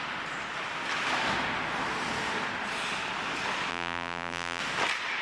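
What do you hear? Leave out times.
Ice hockey skates scraping and carving on the rink ice in swelling waves, with a few sharp clacks of sticks and puck.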